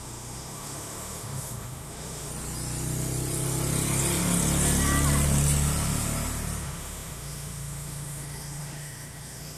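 A motor vehicle passes unseen: its engine hum builds over a few seconds, peaks about halfway through and fades away. Insects drone faintly and steadily throughout.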